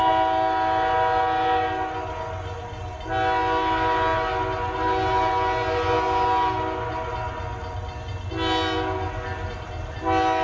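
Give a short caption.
A Canadian Pacific AC4400CW locomotive's air horn sounds a chord in repeated long blasts.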